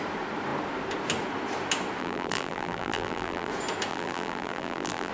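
Light, sharp clicks from a detented rotary control on an analog oscilloscope's front panel being turned. There are about seven clicks, irregularly spaced half a second to a second apart, over steady background noise.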